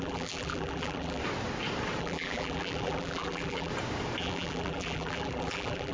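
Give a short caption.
A person chewing a saucy black bean cheeseburger, with faint, irregular wet mouth clicks and smacks.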